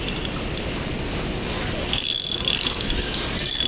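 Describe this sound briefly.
Ultralight fishing reel cranked in short spells of rapid clicking, four in all, as a hooked bluegill is reeled in.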